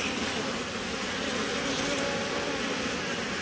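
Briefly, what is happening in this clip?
A mass of honeybees buzzing close by: a steady, unbroken hum of many wingbeats.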